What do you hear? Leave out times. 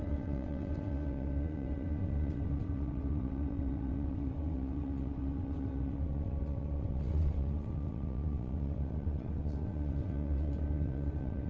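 Intercity coach at highway speed, heard from inside the cabin.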